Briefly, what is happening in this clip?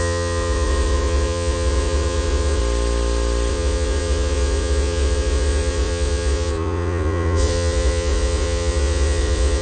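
Vacuum fluid extractor hissing steadily as it sucks engine coolant out through a pipe pushed into the radiator filler, over a steady hum.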